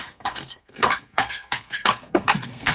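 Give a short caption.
Steel mason's trowel striking hollow ceramic bricks and scraping mortar.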